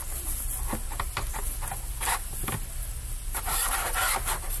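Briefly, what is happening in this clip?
Water-soluble stabilizer rustling and scratching under the hands as the vet-tape-wrapped inner embroidery hoop is pressed down into the outer hoop: scattered short scrapes and taps.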